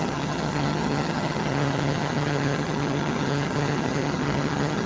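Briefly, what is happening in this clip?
Steady cockpit noise of a jet in flight, heard from inside the canopy: engine drone and rushing air, with a low hum and a faint steady tone above it that do not change.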